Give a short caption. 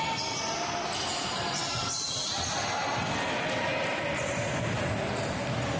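Basketball game on an indoor court: the ball bouncing on the floor and players' shoes squeaking in short high squeals, with the hall's reverberant crowd noise.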